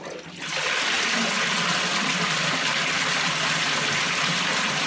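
Pumped water gushing from the perforated PVC spray pipe of a homemade fleece filter and splashing onto the filter fleece. It begins with a click and rises within the first second to a steady rush.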